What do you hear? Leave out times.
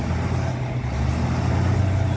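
Diesel engines of a Komatsu D65-P crawler bulldozer and a 24-tonne dump truck running under load as the dozer blade pushes the stuck truck: a steady low drone that swells and eases.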